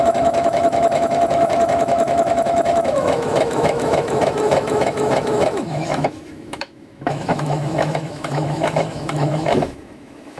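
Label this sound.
sewing machine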